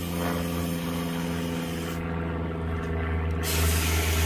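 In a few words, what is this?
garden hose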